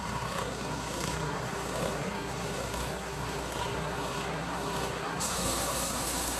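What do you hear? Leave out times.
Wilks USA TX625 pressure washer's 7 hp four-stroke petrol engine running steadily.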